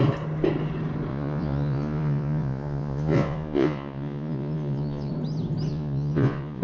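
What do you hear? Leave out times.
Mountain coaster sled running along its steel rail.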